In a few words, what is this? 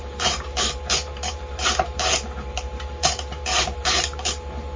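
screw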